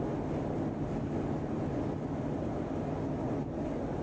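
Steady rumble of tyres and engine heard inside a car cabin while driving at highway speed.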